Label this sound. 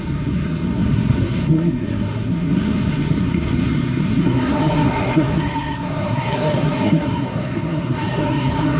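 train horn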